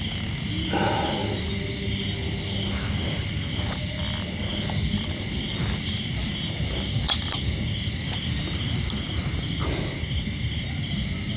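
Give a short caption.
Crickets and other night insects chirping steadily in a fast, pulsing trill.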